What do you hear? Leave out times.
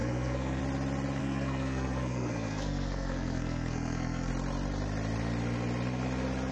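Mahindra diesel tractor engine labouring under heavy load as its rear wheels spin in loose soil.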